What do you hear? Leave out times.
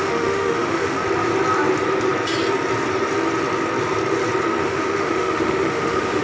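Steady machinery drone with a constant hiss, mixed with the sizzle of electric arc welding.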